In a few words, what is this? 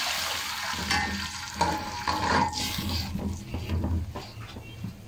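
sizzling pot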